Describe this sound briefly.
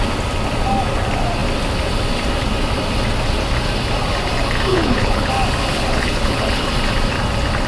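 La Pavoni lever espresso machine pulling a shot: a faint steady hiss and trickle as espresso streams into the cup under the held-down lever.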